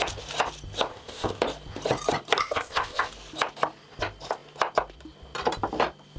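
Kitchen knife chopping chow chow (chayote) on a wooden cutting board: a run of uneven knocks, about three a second.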